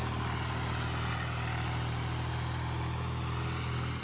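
Swaraj 735 FE tractor's diesel engine running steadily and loudly close by while it pulls a sowing implement across tilled soil.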